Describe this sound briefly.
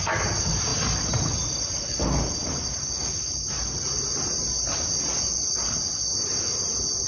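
Insects shrilling in a steady, high-pitched chorus, with a few faint knocks along the way.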